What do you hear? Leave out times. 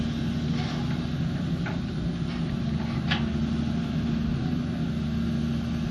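Diesel engine of a Volvo long-reach tracked excavator running steadily under hydraulic load as it swings and raises its boom, with a few scattered short clicks.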